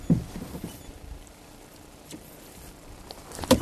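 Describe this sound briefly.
Irregular knocks, clicks and light rattles of gear being handled in a kayak, in two clusters.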